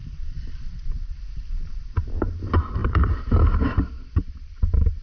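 Wind rumbling on an action camera's microphone, with irregular clicks and knocks as the handheld camera is carried over rocky ground.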